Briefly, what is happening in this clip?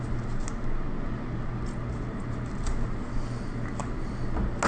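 Hands handling trading cards, foil packs and a marker pen on a tabletop: soft scratches and light ticks.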